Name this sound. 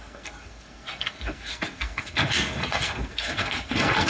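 bird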